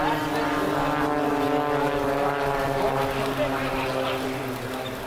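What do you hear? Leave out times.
Propeller aircraft flying past.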